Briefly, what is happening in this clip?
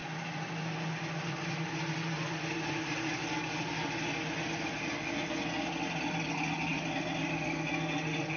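Low, steady V8 rumble of classic cars creeping past at idle.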